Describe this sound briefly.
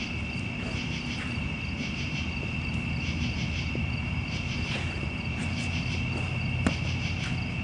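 Crickets chirping in a steady, high-pitched chorus. A couple of sharp knocks cut through it.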